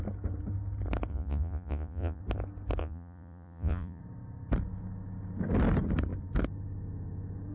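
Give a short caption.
1998 Bombardier BR-160 snowcat running steadily under load while pushing through deep snow, with many sharp knocks and clatters over the engine hum.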